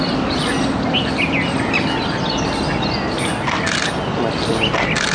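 Small birds chirping and calling over steady outdoor noise, with a handful of short sharp clicks, one near the start and the rest in the last two seconds.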